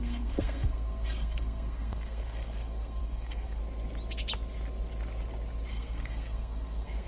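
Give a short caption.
Small birds chirping in the bush, short high calls repeating again and again over a steady low hum.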